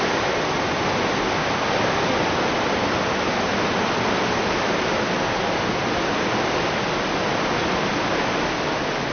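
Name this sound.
waterfall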